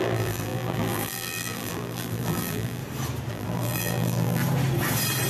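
Hands rubbing flour and melted butter together in a ceramic bowl, a few soft swishing rubs over a steady low hum.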